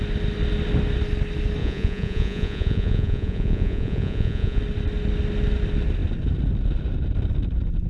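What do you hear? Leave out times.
Ultralight aircraft engine and propeller droning at a steady pitch in flight, under heavy wind rumble on the microphone.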